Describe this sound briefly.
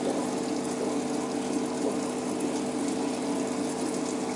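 Aquarium pump humming steadily over a constant rush of moving water, with a few small pops.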